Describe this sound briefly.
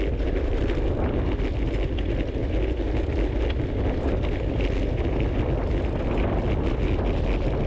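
Gravel bike rolling along a dirt and gravel track: a steady, loud rumble of wind buffeting the microphone mixed with the tyres crunching over gravel.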